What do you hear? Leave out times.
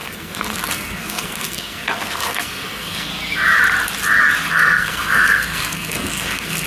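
A hand squishing and kneading a sticky banana, wheat-flour and jaggery-syrup dough in a clay pot: a wet, crumbly rustling with small clicks.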